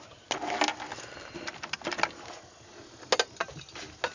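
Hands rummaging through a pile of clutter, shifting and knocking items together: irregular clunks, clicks and rustling.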